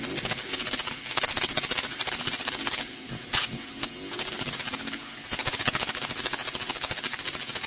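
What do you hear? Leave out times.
A steel slingshot frame being rubbed by hand with an abrasive sanding sponge to take off rust: irregular scratchy rubbing strokes, broken by short pauses.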